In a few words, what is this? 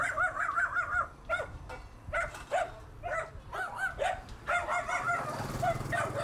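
dog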